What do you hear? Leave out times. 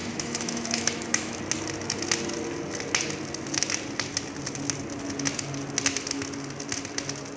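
Fire burning hot inside a tandoor oven, crackling and popping irregularly as sparks fly up, over a low steady hum.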